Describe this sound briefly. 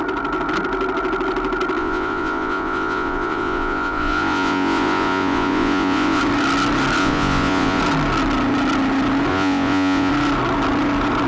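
125cc adventure motorcycle engine running under way on a dirt track, over a steady rushing noise.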